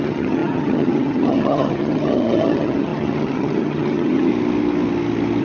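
Drag-racing motorcycle engines idling, a turbocharged Suzuki Hayabusa and a Kawasaki Ninja H2, with a short throttle blip that rises and falls about two seconds in.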